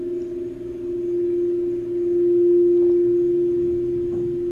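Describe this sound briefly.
A crystal singing bowl sounding one steady pure tone that swells and dips in slow waves.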